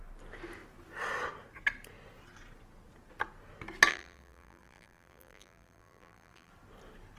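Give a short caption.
Fingers handling and breaking crisp fried fritters and scooping food from serving bowls.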